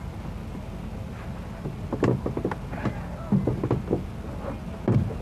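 Knocks and taps of hands and hardware against a Chevrolet Blazer's door panel as the 8-inch door speaker is worked out of its opening. A run of small clunks comes in the middle, then one sharp, loud knock a little after four and a half seconds in.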